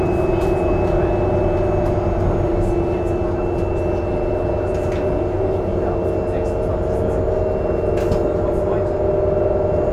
ICE route Frankfurt to Limburg - train drone
ICE train from Frankfurt airport to Limburg, precise location is unknown, +/- 5 km about... drone in train
(Sony PCM D50)